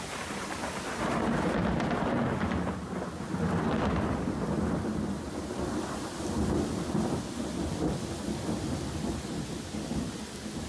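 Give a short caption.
Torrential tropical rain pouring steadily, with rolls of thunder from a severe thunderstorm.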